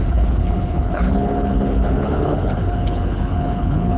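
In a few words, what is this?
train horn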